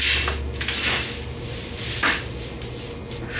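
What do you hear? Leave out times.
A person climbing onto the top bunk of a metal-framed bunk bed and settling in.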